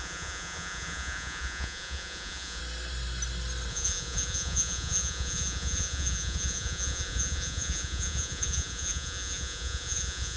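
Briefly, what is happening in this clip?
Surface grinder running with a steady electric motor hum.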